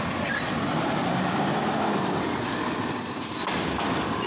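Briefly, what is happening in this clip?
Heil automated side-loader garbage truck running steadily while its hydraulic arm handles a wheeled trash cart.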